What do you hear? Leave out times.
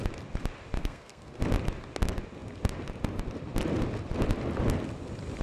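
Storm wind gusting over the microphone with a dense run of crackling pops, over the low surging rumble of Lake Superior waves breaking against the rocky shore.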